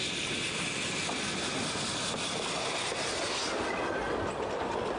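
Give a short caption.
Puffing Billy narrow-gauge steam train passing close by.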